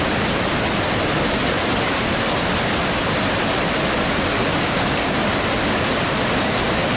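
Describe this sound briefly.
Steady rush of whitewater at flood-level high water pouring through the rocky Cascades canyon.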